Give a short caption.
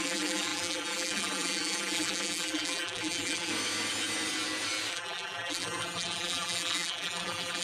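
DeWalt 7-inch angle grinder grinding steel: the disc runs against the metal in one steady, loud grind over the motor's hum.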